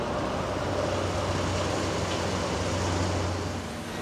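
Large lumber forklift's engine running steadily with a low hum, easing off about three and a half seconds in.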